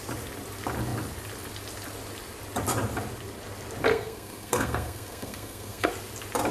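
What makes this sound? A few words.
stir-frying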